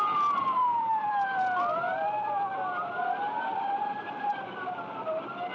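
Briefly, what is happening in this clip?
Several fire engine sirens wailing together, their pitches rising and falling and crossing one another.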